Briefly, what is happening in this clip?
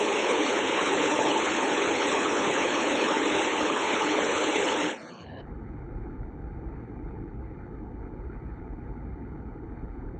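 Water spraying and churning inside a deaerator tank.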